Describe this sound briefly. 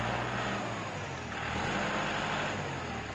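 Kubota L4508 tractor's diesel engine running and being revved up and down, its note rising and falling in a few swells.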